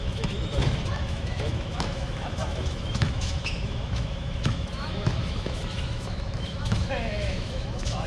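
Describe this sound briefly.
A basketball bouncing on a hard outdoor court in irregular thuds, with players' scattered voices and calls. A steady faint hum runs underneath.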